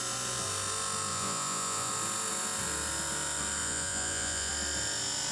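Automatic lens edger grinding the edge of a plastic spectacle lens on a wet grinding wheel: a steady, high-pitched grinding whine.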